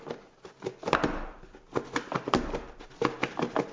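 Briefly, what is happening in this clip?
Snug-fitting cardboard box lid being worked up off its base by hand.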